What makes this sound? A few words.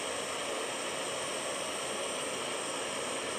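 butane torch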